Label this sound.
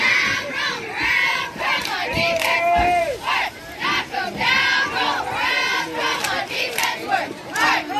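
cheerleaders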